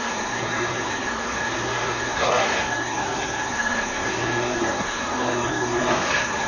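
Steady electrical mains hum, with a few faint, brief sounds about a third of the way in and again near the end.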